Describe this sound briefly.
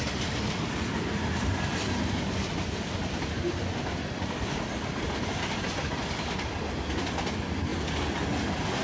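Norfolk Southern mixed freight train cars rolling past close by: a steady loud rumble of steel wheels on rail, with a running clickety-clack of wheels over rail joints.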